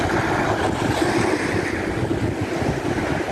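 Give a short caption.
Wind buffeting the microphone over the steady wash of small surf waves breaking on the shore.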